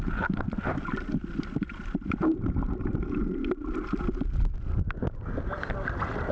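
Muffled sea water moving around a handheld camera underwater: sloshing and bubbling with many small clicks and knocks, giving way to surface splashing near the end as the camera comes out of the water.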